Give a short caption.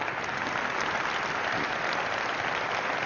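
A large audience applauding steadily, a dense, even clatter of many hands clapping.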